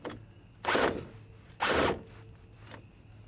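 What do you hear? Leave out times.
Impact wrench hammering in about five short bursts, with small clicks between them, spinning the nut on a wheel stud installation tool to draw a new wheel stud into the front hub.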